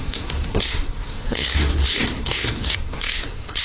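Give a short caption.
Socket ratchet clicking in short bursts, stroke after stroke, as the oil drain bolt is run back in after an oil change.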